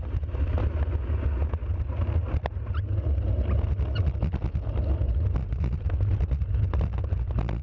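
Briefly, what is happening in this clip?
Soapbox cart running fast downhill on an asphalt road: a heavy, steady low rumble from the wheels and the ride, with frequent short clicks and knocks as the cart jolts over bumps.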